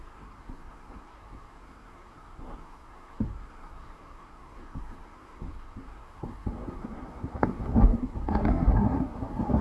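Underwater camera sound: scattered low thumps and rumbling of water moving against the camera, growing louder and busier with some clicks in the last few seconds as the camera shifts.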